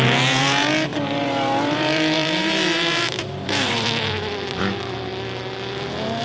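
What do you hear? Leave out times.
Several folk-race cars' engines working hard on a dirt circuit, more than one heard at once, the revs climbing and dropping again and again as the drivers accelerate, shift and lift off for the bends.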